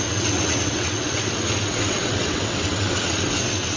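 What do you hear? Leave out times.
Electric angle grinder with a sanding disc running against a wooden bowl's edge, a steady grinding rush under a high motor whine. The whine sags and climbs back several times as the disc works the wood.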